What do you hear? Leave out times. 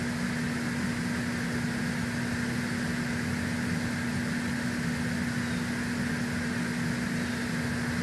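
Steady mechanical hum with one constant low tone and a hiss above it.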